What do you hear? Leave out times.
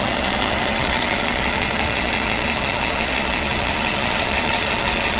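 Cummins ISX15 inline-six diesel engine idling steadily, heard up close in the engine bay.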